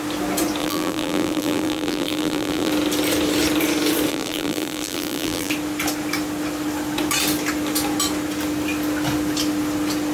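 Metal spoons clinking and scraping against a stainless steel bowl and a glass bowl during a meal, in scattered light clicks, the loudest about six and a half seconds in. A steady low hum runs underneath.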